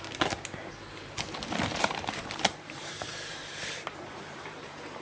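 Plastic fish bags being handled: crinkling and rustling with scattered clicks and taps, then a short steady hiss lasting about a second, starting about two and a half seconds in.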